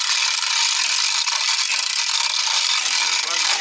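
Loud, steady high-pitched buzzing hiss, with men's voices faint beneath it.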